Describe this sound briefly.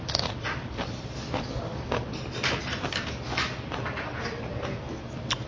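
Close-miked crunching and chewing of a raw green chili pepper: a string of sharp, irregular crunches and mouth clicks over a low steady hum.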